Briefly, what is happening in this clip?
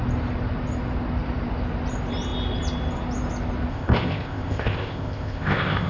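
Electric suburban train standing at a platform, its equipment giving a steady low hum, while small birds chirp throughout.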